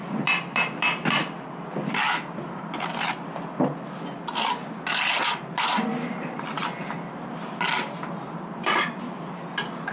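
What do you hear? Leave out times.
Bricklaying hand work: irregular scrapes and sharp taps of tools against brick and mortar, with a few longer rasping scrapes.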